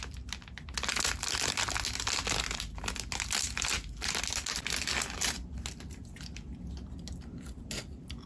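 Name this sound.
snack wrapper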